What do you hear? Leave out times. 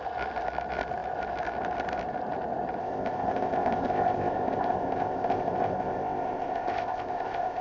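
Bicycle ridden over a dirt track: a steady rolling buzz from the tyres and drivetrain, peppered with many small clicks and rattles from bumps and loose stones.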